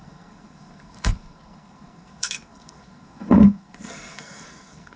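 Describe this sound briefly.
Scattered clicks, snips and handling noises of hand-tool work at a table.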